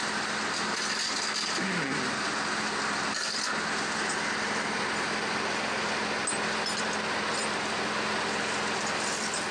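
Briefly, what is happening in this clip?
Steel log-binding chains clinking and rattling as they are handled and thrown over a load of logs, in scattered bursts, over the steady hum of an idling truck engine.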